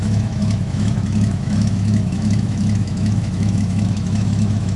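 Old Ford pickup's engine idling steadily just after a cold start, warming up, heard close to the rusty tailpipe. The owner says it has a little cam.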